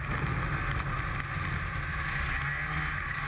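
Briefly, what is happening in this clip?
Snowmobile engine running at speed.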